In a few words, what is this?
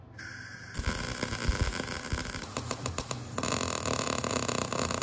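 MIG welder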